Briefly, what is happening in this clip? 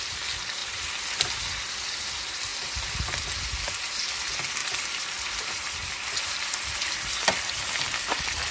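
Ground meat and two burger patties sizzling in a frying pan on a portable camp stove: a steady hiss with scattered small pops.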